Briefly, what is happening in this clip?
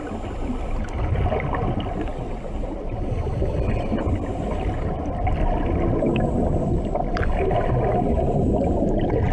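A scuba diver's exhaled bubbles gurgling out of the regulator, recorded underwater and heard as a muffled, continuous rumble.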